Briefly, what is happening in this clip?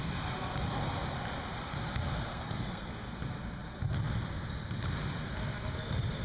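Basketball bouncing on a hardwood gym floor during a game, with frequent thuds, many short high sneaker squeaks, and players' voices, all echoing in a large gym.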